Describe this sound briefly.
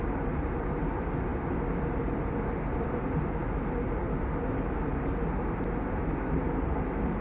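Steady cabin noise of an airliner in cruise: engine and airflow noise heard from inside the passenger cabin, even and unbroken.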